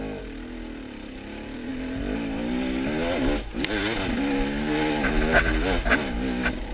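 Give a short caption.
Dirt bike engine running at low revs.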